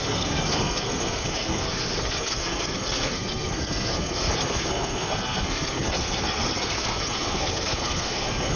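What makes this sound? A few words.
rain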